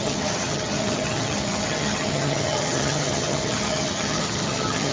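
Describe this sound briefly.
A large engine running steadily, with a steady low hum and a faint wavering whine; the corn-chopping machinery is the likely source.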